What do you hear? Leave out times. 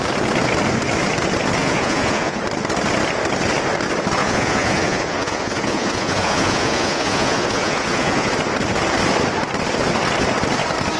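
Firecrackers packed inside a burning Ravana effigy going off in a loud, dense, unbroken crackle of small pops.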